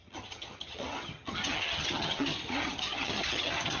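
Dogs whimpering while they scuffle with a cat, with a steady noisy hiss underneath from about one and a half seconds in.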